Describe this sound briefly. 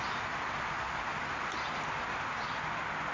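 Steady background hiss with a few sharp clicks.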